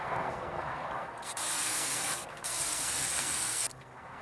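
Electric hand drill with a 1/8-inch bit boring into a steel plate, running in stretches of about a second, with lubricant sprayed onto the cut. The drilling eases off briefly about three and a half seconds in.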